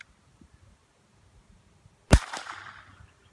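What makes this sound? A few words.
rifle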